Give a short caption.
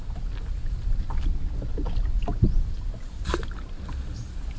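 Water lapping and knocking against a small wooden boat, with wind rumble on the microphone and scattered small clicks.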